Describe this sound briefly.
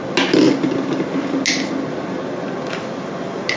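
Kitchen utensils and containers knocking and clinking as they are handled.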